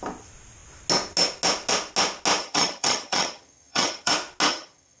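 Claw hammer tapping a steel pin, with its roller, into a hole in a beech plywood rail: a run of nine quick, even, ringing strikes, a short pause, then three more.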